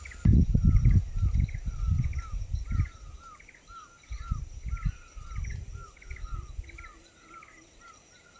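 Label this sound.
chirping animal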